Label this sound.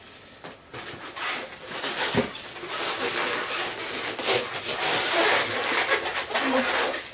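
balloon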